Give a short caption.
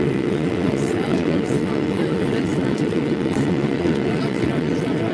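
Steady cabin noise of a Boeing 737-800 in flight, heard from a window seat.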